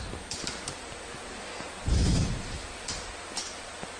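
Computer keyboard keystrokes: three quick key clicks about half a second in, then single clicks a little after three seconds and again about half a second later, as the end of a typed command is entered. A soft rush of noise about two seconds in.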